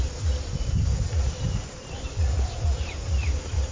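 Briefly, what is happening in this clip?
Wind buffeting the microphone in repeated low gusts, over faint bird chirps and a steady high insect hum.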